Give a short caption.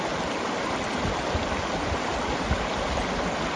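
Shallow rocky stream running over cobbles and a small riffle: a steady, even rush and babble of water.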